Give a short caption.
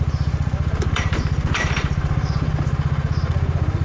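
Motorcycle engine running under way, its note climbing steadily as it speeds up.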